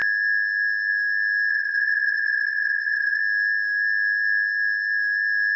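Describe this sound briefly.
A steady, high, pure sustained tone with a fainter higher tone above it, a drone with no rhythm or change in pitch.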